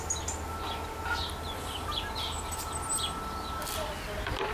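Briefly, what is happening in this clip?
Small birds chirping and chickens clucking, with a scattering of sharp knocks and clinks from metal pots and utensils.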